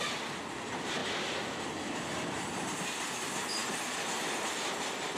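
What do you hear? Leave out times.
Loaded container flat wagons of a freight train rolling past close by: steel wheels running over the rails with a steady noise and a clickety-clack of short clicks as the wheel sets cross the rail joints.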